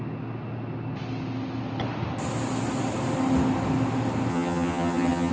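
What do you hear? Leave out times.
Inside an LRT Line 2 train car.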